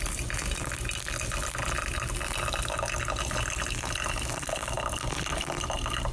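Hot water poured in a thin stream from a kettle onto coffee grounds in a metal pour-over dripper: a faint trickle with many small spatters and drips as the grounds are wetted.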